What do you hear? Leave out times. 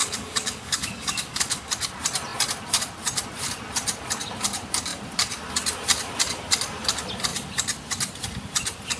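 Manual hedge shears snipping through a Fukien tea hedge.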